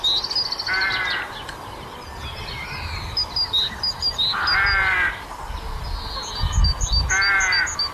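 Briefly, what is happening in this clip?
Birdsong.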